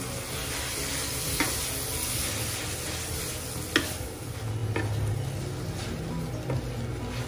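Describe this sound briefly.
Rice vermicelli being stir-fried in a non-stick wok: a steady sizzle with a wooden spatula stirring and tossing the noodles. A few sharp knocks come from the spatula striking the pan.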